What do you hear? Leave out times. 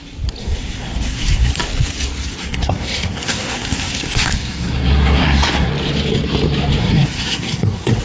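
Gloved hands harvesting courgettes and aubergines: scattered knocks, scrapes and leaf rustling as the vegetables are handled and dropped into a white plastic bowl.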